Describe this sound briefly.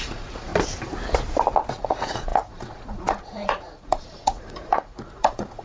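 Wooden pestle pounding garlic and ginger in a wooden mortar.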